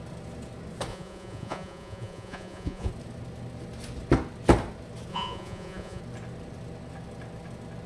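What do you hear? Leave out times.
Irregular light clicks and knocks of small metal and plastic parts being handled, as a tourniquet machine's valve block and wire connectors are worked on and refitted.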